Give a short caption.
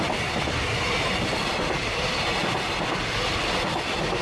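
A freight train's container wagons rolling past close by: a steady rumble of wheels with a rapid, continuous clickety-clack as they cross the rail joints, and a faint high ringing from the wheels on the rails.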